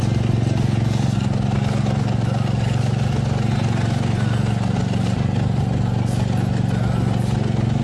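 Motorcycle engine running steadily under way, heard from the rider's position, with its pitch easing off slightly near the end.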